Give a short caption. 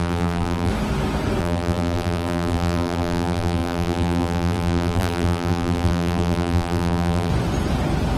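Steady mechanical hum and rumble of bakery machinery running, a constant drone with a faint tonal hum.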